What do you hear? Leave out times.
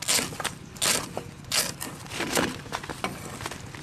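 Steel cleaver chopping through pandan leaves onto a wooden chopping board.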